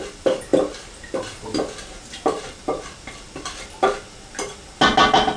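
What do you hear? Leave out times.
A utensil tapping and scraping inside a glass bowl to knock the last of the wet mixture into a cooking pot.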